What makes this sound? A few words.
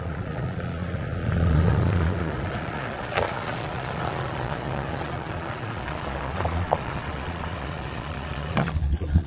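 wind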